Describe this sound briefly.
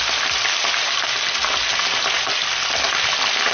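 Whole snapper deep-frying in hot vegetable oil: a steady sizzle with scattered crackling pops.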